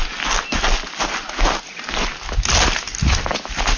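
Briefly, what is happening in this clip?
Footsteps of a walker crunching on a dry dirt and gravel trail at a steady pace.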